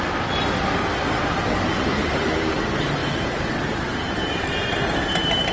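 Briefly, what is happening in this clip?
Street traffic: a steady wash of passing cars and trucks.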